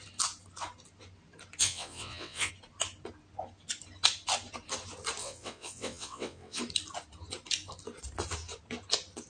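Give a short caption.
Close-miked chewing of chicken biryani eaten by hand: wet mouth sounds with many quick, irregular sharp clicks.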